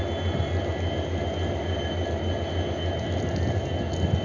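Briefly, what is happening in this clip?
Freight train of open-top wagons rolling past close by: a steady rumble and rattle of wheels on rail.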